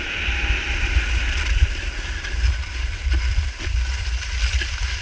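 Wind buffeting the microphone of a camera worn while skiing downhill, a heavy fluttering rumble, over the steady hiss of skis sliding on groomed snow.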